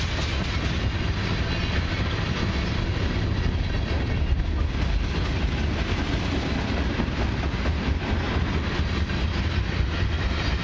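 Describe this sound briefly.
A CN mixed freight train's boxcars and tank cars rolling steadily past close by: a continuous rumble of steel wheels on rail with clickety-clack over the rail joints.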